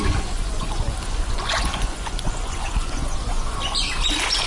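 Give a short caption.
Pond water sloshing and splashing as a man wades and gropes with his hands under the surface.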